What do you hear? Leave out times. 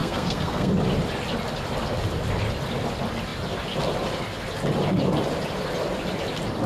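Steady rain with rolling thunder: a few short rumbles.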